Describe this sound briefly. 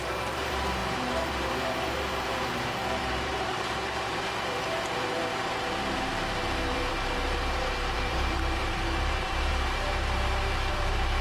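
Heavy diesel paving machinery running steadily close by: a Roadtec SB-2500 material transfer vehicle taking hot-mix asphalt from a dump truck. A deep engine rumble carries several steady higher tones.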